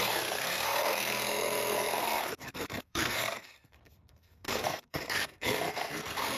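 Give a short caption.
Corded jigsaw cutting a taillight opening through a plastic golf cart body panel.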